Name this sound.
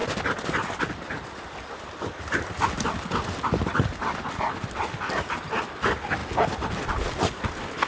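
dog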